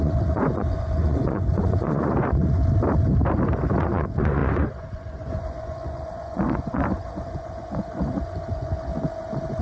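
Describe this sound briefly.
A 2003 John Deere 7320 tractor's six-cylinder diesel engine idling steadily.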